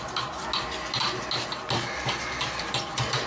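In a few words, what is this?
screwdriver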